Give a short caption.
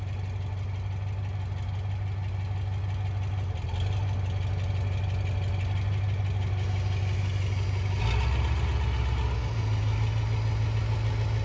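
1978 Caterpillar 613B motor scraper's diesel engine running steadily near idle.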